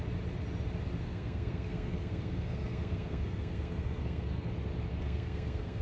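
Car engine running with a steady low hum, heard from inside the vehicle with the windows up.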